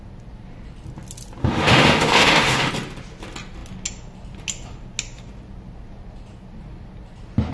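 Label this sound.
chain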